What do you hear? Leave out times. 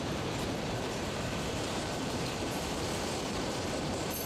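A freight train's covered hopper cars rolling past, loud and steady, with steel wheels running over the rails. A thin, steady high-pitched tone sits over the rolling noise.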